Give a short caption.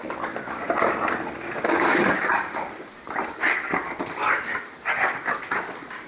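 French bulldog tearing and chewing a cardboard box: irregular crackles and rips of cardboard, with the dog's own noises mixed in.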